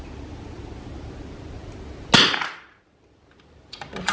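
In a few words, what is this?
rifle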